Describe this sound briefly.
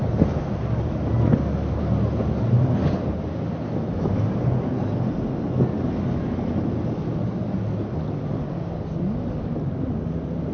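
Outboard-powered center-console boats running at speed through choppy water: a steady outboard engine drone over hull slap, spray and wind on the microphone.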